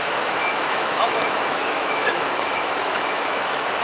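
Steady outdoor background hiss of a futsal game, with faint distant shouts from players and a couple of short, sharp ball kicks.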